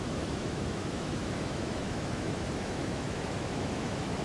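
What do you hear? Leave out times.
Heavy ocean surf breaking, a steady rushing wash of waves with no single crash standing out.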